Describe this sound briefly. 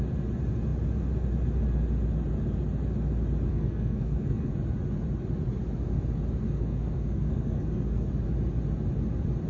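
Jet airliner cabin noise from a window seat: a steady, loud rumble of the engines and rushing air.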